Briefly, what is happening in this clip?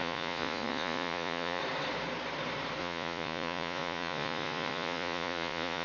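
Arc welding steel.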